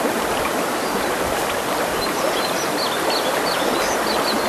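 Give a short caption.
The upper Volga running fast over a shallow riffle: a steady, even rushing of water. Small birds chirp high above it in short bursts, several times.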